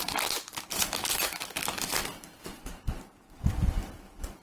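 Foil Yu-Gi-Oh! booster pack torn open and crinkled by hand: a dense run of crackles for about two seconds, then quieter rustling and a few soft knocks as the cards are pulled out and handled.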